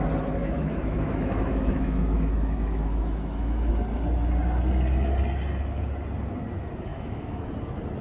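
Street traffic with a motor vehicle's engine running close by; its low rumble is strongest for the first six seconds or so, then fades away.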